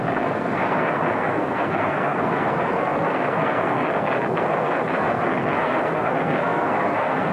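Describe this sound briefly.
A steady, loud rushing roar that goes on without pause and has no separate blasts or impacts.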